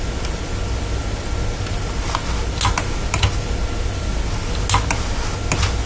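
About eight sharp clicks from a computer mouse and keyboard, several in quick pairs, over a faint steady low hum.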